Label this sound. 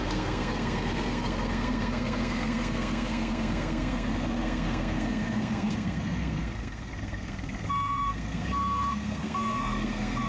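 reversing alarm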